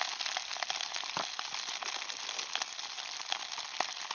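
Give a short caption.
Spam slices and an egg frying in oil in a non-stick camping pan: a steady sizzle dotted with sharp pops and crackles.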